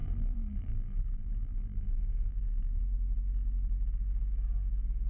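Mazda Protegé5's four-cylinder engine running, heard from inside the cabin as the car rolls slowly forward, with a brief rise and fall in revs about half a second in. It cuts off suddenly near the end.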